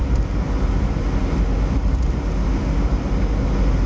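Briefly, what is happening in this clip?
Steady road and engine noise inside a moving car's cabin, a low rumble with no distinct events.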